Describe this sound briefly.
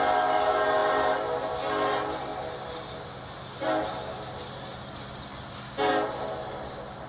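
Union Pacific work train's locomotive horn sounding from well up the line.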